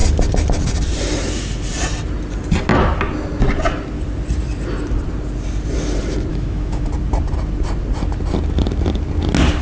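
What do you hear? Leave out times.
Pencil sketching on a sheet of paper.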